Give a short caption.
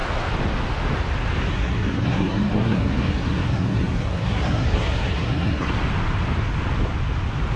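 Surf breaking and washing over a rocky shoreline, a steady rushing noise, with wind buffeting the microphone and adding a low rumble.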